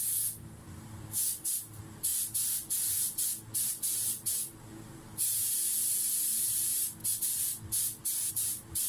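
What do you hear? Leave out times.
Gravity-feed air spray gun hissing as it sprays clear topcoat.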